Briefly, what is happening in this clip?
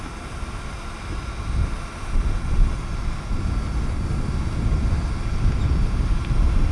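A Yale forklift's engine idling steadily.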